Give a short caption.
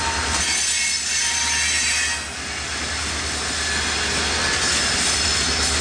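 Freight cars of a South Shore Line train rolling past close by.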